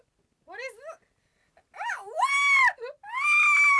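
A high-pitched voice gives a few short rising and falling squeaks, then two long, loud screams from about two seconds in.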